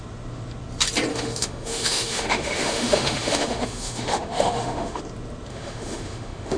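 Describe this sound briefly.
Cardboard box flaps and paper packing rustling and scraping as a metal replacement timer is unpacked by hand, with a few sharp knocks.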